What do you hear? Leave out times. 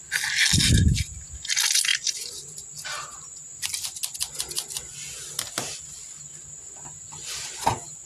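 Handling noises of a slime-filled rubber balloon being snipped with scissors and squeezed: scattered light clicks and crackles.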